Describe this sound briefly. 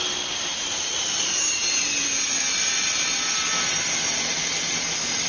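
DeWalt compound miter saw running at full speed and cutting through a thick wooden board on an angled cut.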